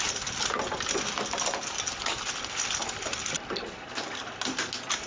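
A rapid, irregular run of small clicks and taps over a faint background hiss.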